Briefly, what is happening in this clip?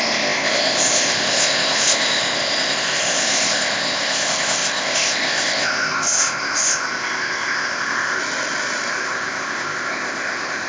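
MAPP gas hand torch burning with a steady hiss, its flame heating small brass engine parts so they can be tinned with soft solder.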